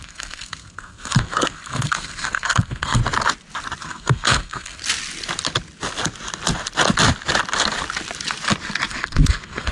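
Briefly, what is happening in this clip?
A knife cutting into the bark of a dead birch trunk and prying a sheet of it loose.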